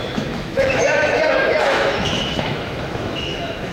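Sneakers squeaking on a hardwood gym floor during indoor futsal play, several short high squeaks, with a player's shout about a second in. The hall echoes.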